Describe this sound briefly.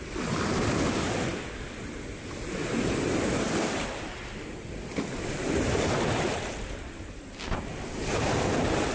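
Small sea waves breaking and washing over a pebble beach, with wind buffeting the microphone.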